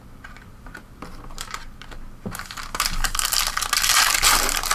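A foil trading-card pack being torn open and its wrapper crinkled. It starts as a few light clicks and rustles, then becomes a dense crackling about two and a half seconds in that is loudest near the end.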